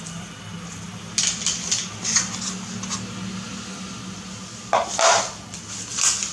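Hands handling the iPhone box contents on a stone floor. Small clicks and rustles come from the cable and the cardboard tray, then two sharp knocks about four and a half seconds in and another a second later as pieces are set down, over a steady low hum.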